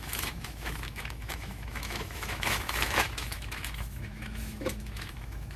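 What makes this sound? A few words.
plastic bag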